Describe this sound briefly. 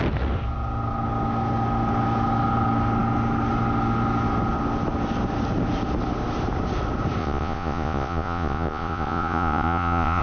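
Outboard motor of a small fishing boat running steadily under way, with wind buffeting the microphone.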